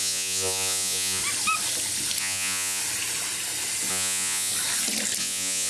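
Kitchen tap running steadily into a stainless steel sink, with water splashing as it is poured by hand over a wet capuchin monkey's head and back.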